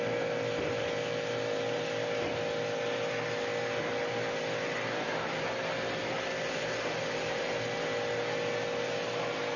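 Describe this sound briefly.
Steady machine drone with a constant hum over a hiss, unchanging throughout.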